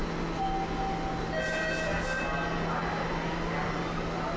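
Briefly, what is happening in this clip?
MBTA Orange Line subway train with its motor starting up and running with a steady hum under an underground platform's noise.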